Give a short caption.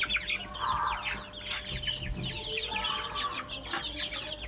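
A brood of young chicks peeping continuously, a dense chorus of many short, high calls.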